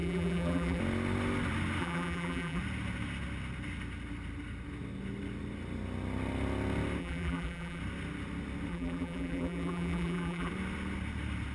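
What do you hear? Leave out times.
KTM SM-T motorcycle's V-twin engine under way, its pitch rising under acceleration and falling as the throttle eases off, several times.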